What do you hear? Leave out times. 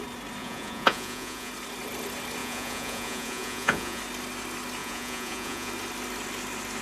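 Bench drill press motor running with a steady hum while finger holes are drilled in a wooden duduk body. Four short sharp knocks are spread through it.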